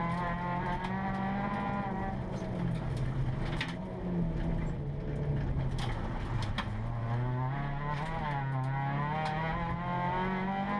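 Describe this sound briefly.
Seat Ibiza GTI rally car heard from inside the cabin.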